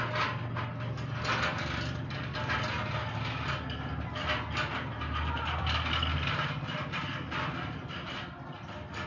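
Irregular crackling and clicking of monofilament fishing line being handled and knotted right at the microphone, thinning out near the end, over a steady low hum.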